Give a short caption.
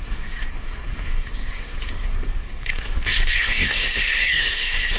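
Fishing reel under load from a hooked halibut, giving a whirring, ratcheting mechanical sound in stop-start bursts.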